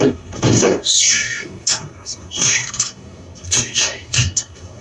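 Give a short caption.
Irregular clanks, knocks and rattles of a hand tool and hands working inside a sheet-metal fluorescent light fixture, with the metal housing rattling.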